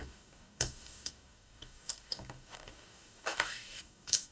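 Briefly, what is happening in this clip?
A string of sharp clicks and knocks, with a brief rustle or two, from printmaking tools being handled on a gel plate and its acrylic base: palette knife, brayer and paper.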